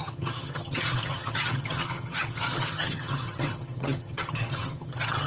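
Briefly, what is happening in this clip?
A man chewing and biting pizza, close to the microphone: faint, scattered crunchy clicks of biting and chewing over a steady low hum.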